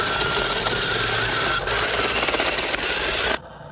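Toy RC water-bomb tank driving on rough concrete: its small electric drive motors whine steadily while its mecanum wheels rattle over the surface. The sound cuts off abruptly about three and a half seconds in.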